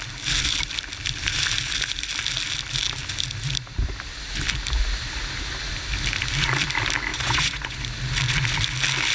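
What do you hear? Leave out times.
Waterfall water rushing and splashing without a break, surging louder and softer, with a low rumble underneath.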